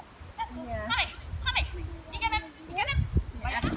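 A dog whining and yelping in a series of high, sliding cries, one of them drawn out longer near the middle.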